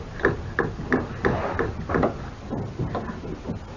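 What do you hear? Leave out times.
Irwin Quick-Grip one-handed bar clamp being ratcheted tight by repeated trigger squeezes.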